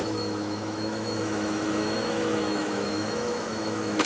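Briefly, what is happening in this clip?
Bissell CleanView upright vacuum cleaner running steadily on carpet.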